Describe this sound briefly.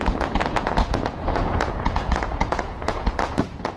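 Aerial fireworks display: a dense, unbroken barrage of shell bursts, bangs and crackling pops in quick succession.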